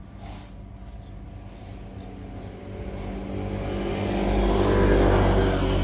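A motor vehicle passing by: engine noise grows louder over a few seconds, peaks about four and a half to five and a half seconds in, then begins to fade.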